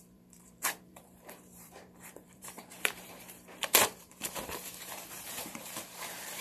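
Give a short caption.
Plastic shrink-wrap being torn and peeled off a book: a series of sharp crackles.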